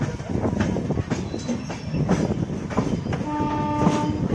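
Passenger train coaches rumbling and clattering past on the next track at close range, with sharp clicks from the wheels over rail joints. About three and a half seconds in, a train horn sounds one steady note for about a second.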